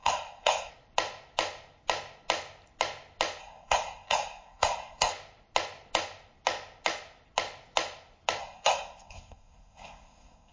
bonifazius, bürknerstr. - metronom
17.12.2008 20:20, altes ungenaues metronom / old imprecise metronome
17 December 2008, 20:20